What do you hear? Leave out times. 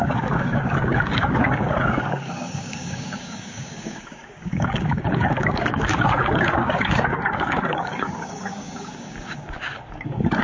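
Scuba diver breathing through a regulator underwater.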